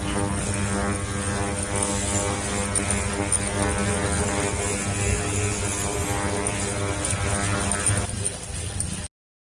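Steady electrical buzz with a mains hum from a powered jewellery bath, the ring hanging in its foaming solution. It cuts off abruptly about nine seconds in.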